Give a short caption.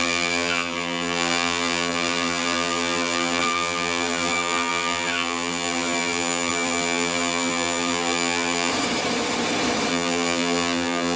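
Bench bandsaw running steadily, its blade cutting small pieces of wood.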